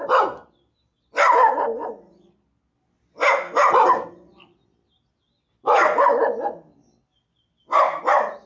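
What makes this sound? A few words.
dog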